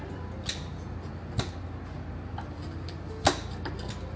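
Kitchen scissors snipping kimchi held with metal tongs in a ceramic dish: a handful of sharp clicks, the loudest about three and a half seconds in, over a low steady hum.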